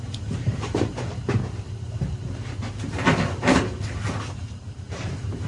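Workshop handling noises: a few soft knocks and rustles, with a louder pair of knocks about three seconds in, over a steady low hum.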